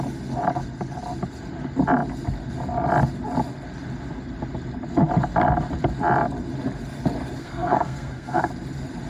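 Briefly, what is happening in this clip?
Starboard 104-litre S-Type windsurf board planing: the hull knocks and slaps irregularly on chop over a steady rush of water and wind.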